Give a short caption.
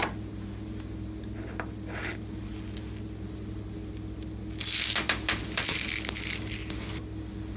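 Small plastic craft beads and sequins poured out of little toy containers, rattling in short scattered bursts.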